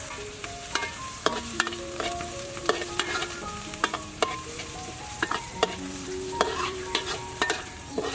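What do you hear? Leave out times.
Metal spatula scraping and clacking against a wok of garlic and green onion frying in hot oil.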